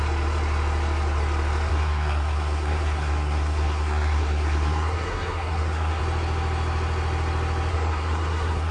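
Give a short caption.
Diesel pickup engine idling steadily: a Dodge 2500's 24-valve Cummins inline-six.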